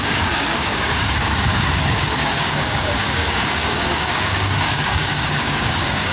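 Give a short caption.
Water rushing steadily along the water slide's runout lanes, an unbroken hiss that stays level throughout.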